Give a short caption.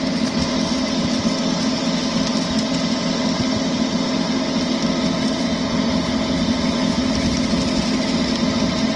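Ride-on miniature model of a Class 52 'Western' diesel locomotive running along the track, giving a steady, even-pitched engine drone.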